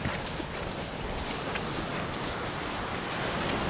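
Wind buffeting a chest-mounted microphone on an open beach, with footsteps on sand.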